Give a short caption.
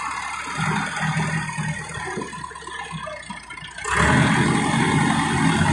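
Farm tractor diesel engines running.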